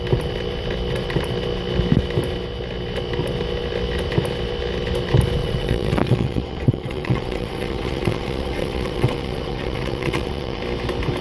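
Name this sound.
electric drill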